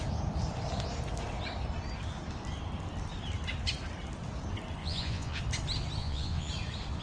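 Small birds chirping, a quick series of short high calls that come thicker in the second half, over a low steady background rumble.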